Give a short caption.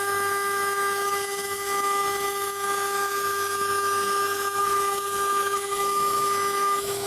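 CNC router spindle running at high speed with its bit cutting through a wooden board: a steady high-pitched whine over a cutting hiss.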